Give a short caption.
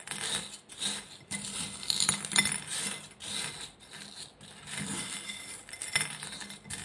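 Glossy slime being kneaded by hand into small beads in a glass bowl: a dense run of irregular clicks, crackles and clinks as the beads rattle against the glass and the slime is pressed.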